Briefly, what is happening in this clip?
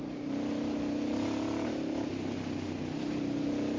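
Honda Transalp 700's V-twin engine, fitted with a decat header, running hard as the motorcycle rides along a gravel track, the engine note rising and falling with the throttle.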